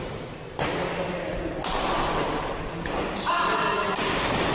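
Badminton rackets striking the shuttlecock in a fast doubles rally: four sharp smacks, with a quick pair near the end, each trailing a short echo in the hall.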